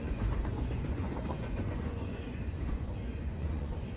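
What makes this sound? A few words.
freight train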